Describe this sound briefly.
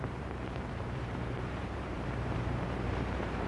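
Steady hiss with a low hum from an old film soundtrack, slowly growing louder.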